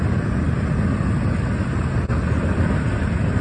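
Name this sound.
car wind noise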